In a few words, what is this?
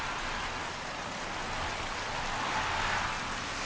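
wind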